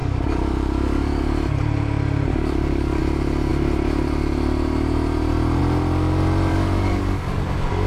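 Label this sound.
motorcycle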